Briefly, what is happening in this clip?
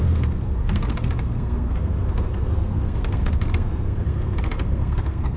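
City transit bus engine and drivetrain heard from inside the cabin: a low drone that rises and falls in pitch as the bus changes speed.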